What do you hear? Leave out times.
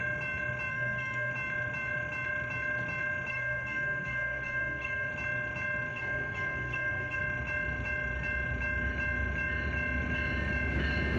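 Railroad crossing warning bell ringing steadily in a fast, even rhythm while the crossing is active.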